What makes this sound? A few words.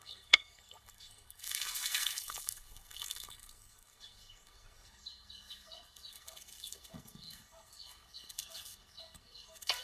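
running water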